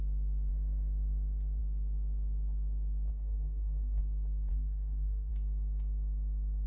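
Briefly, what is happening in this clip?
Loud, steady electrical mains hum with a row of overtones, over scattered faint clicks and smacks of fingers mixing rice and stir-fried mustard greens with shrimp on a plate and of eating.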